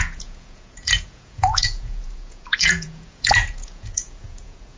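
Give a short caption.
A wooden spoon dipping into water in a wide ceramic bowl, with irregular drips and plops.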